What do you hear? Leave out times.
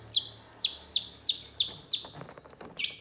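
Long-tailed shrike (cendet) singing: a fast, varied chatter of scratchy high notes.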